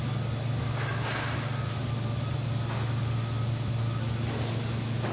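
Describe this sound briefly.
Woodpecker pallet nailing machine running with a steady low hum. About four sharp knocks sit irregularly over the hum.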